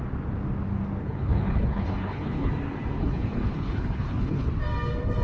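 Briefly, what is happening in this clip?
Roadside traffic.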